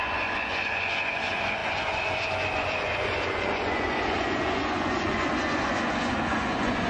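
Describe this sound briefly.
A Boeing 717's two rear-mounted jet engines at takeoff power, loud and steady with whines that slowly fall in pitch as it rolls and climbs away.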